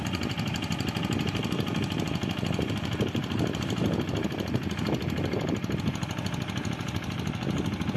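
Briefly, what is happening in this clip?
Kubota RD85 single-cylinder diesel engine of a Quick G1000 two-wheel hand tractor running steadily under load as it pulls a harrow through a flooded rice paddy, with a rapid even chugging.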